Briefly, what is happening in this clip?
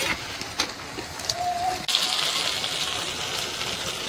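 Mustard oil sizzling in a kadhai as pieces of a banana snack shallow-fry.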